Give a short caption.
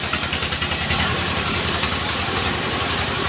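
A log sawmill machine's engine running steadily.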